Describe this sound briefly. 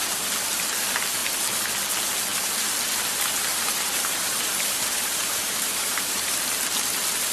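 A steady, even hiss of noise with a few faint ticks scattered through it.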